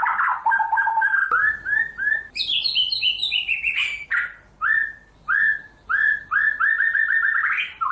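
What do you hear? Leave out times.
White-rumped shama singing: a long run of varied, rich whistled phrases and rapid repeated-note trills. Short gaps break it up.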